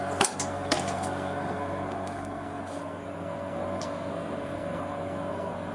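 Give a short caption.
A steady machine hum with a few sharp metal clanks as the compressed-air chainsaw is locked onto its pipe-clamping fixture.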